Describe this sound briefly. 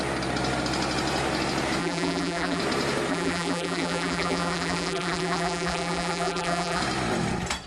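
Small go-kart engine running steadily while parked.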